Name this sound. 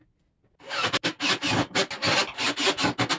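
woodworking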